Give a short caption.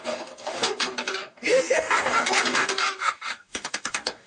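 A sharp knife sawing and ripping through a snare drum head in quick rasping strokes.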